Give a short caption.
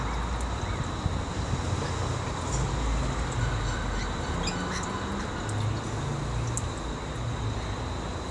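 Steady low outdoor rumble with a thin high whine running under it, and a few faint bird calls.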